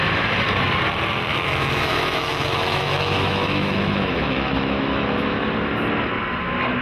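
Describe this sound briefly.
Pickup trucks drag racing at full throttle: a Ford SVT Lightning and a Dodge Ram SRT-10 launch and accelerate hard down the strip.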